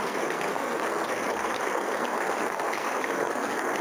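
An audience applauding: steady clapping from many hands.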